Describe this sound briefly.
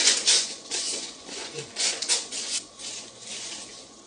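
Paper wrapping rustling and crinkling in a run of short, irregular bursts as a steel wood-carving chisel is unwrapped by hand.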